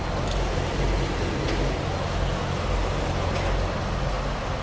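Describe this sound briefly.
Semi-truck diesel engine running as the truck creeps along at low speed, heard from inside the cab: a steady low rumble. A few brief faint high ticks sound over it.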